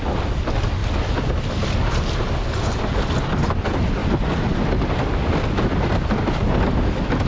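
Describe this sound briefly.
Strong wind rumbling on a GoPro's microphone, with water rushing and hissing past a slalom windsurf board sailing at speed over choppy water. It holds steady throughout.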